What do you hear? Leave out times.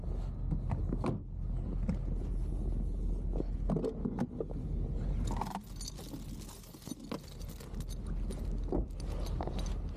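Steel tow chain clinking and rattling as it is handled and carried.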